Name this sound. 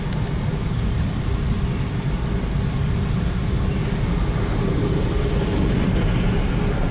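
car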